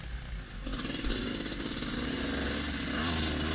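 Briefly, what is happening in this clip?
Husqvarna WR250 two-stroke enduro bike engine heard from on board, revving hard and easing off again and again, its pitch rising and falling with the throttle.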